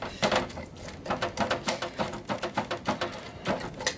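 A metal spoon scraping and knocking against a frying pan as it presses and mashes diced cooked asparagus: a quick, irregular run of short clicks and scrapes.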